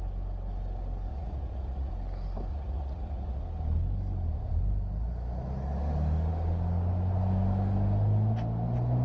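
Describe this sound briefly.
BMW M Roadster's straight-six engine pulling away.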